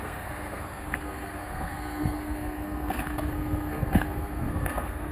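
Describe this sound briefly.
Marina ambience: a steady machinery hum.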